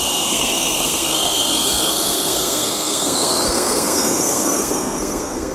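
110 mm Jetfan electric ducted fan on a large RC L-39 jet running at high power for takeoff: a loud, steady rushing whine whose pitch climbs in steps about a second in and again about three to four seconds in as the fan spools up.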